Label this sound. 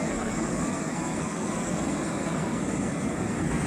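surf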